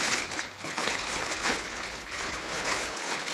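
Black plastic poly mailer bag crinkling and rustling continuously as it is pulled open by hand and the wrapped contents are drawn out.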